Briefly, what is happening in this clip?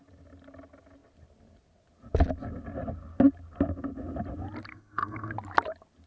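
Band-powered speargun fired underwater.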